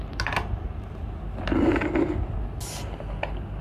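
Small plastic toy pieces clicking and tapping as they are handled and set onto a plastic toy cart, a few separate clicks with a brief rustle about two seconds in.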